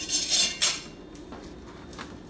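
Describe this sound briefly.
Metal baking pans clinking and scraping as food is handled on them.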